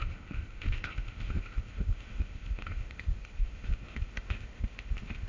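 Mountain bike jolting over a rough, rocky dirt trail: a quick, uneven run of low thuds with short clicks and rattles from the bike.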